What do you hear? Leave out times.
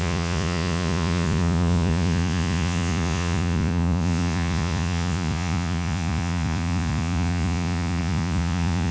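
Small petrol engine of a tracked power barrow running steadily as the barrow is driven at walking pace, with a steady high whine above it.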